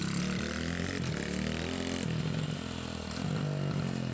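Small pit bike engine revving as the bike is ridden, its pitch rising and falling several times with the throttle.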